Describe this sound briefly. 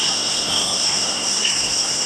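A sponge dabbing acrylic paint onto a canvas textured with structure paste.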